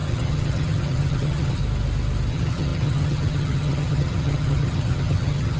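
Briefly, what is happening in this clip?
1977 Porsche 930 Turbo's air-cooled, turbocharged 3.0-litre flat-six idling steadily as it warms up after a cold start, heard at the exhaust.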